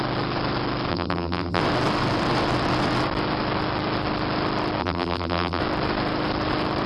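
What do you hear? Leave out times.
Motorcycle engine running steadily at highway cruising speed, under loud wind and road rush.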